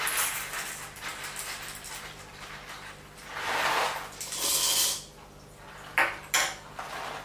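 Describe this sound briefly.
Scattered clicks and clinks as parts of a Hario mini hand grinder, its crank handle among them, and a plastic measuring scoop are handled and set down on a table. Several stretches of rustling as a coffee bean bag is picked up and opened.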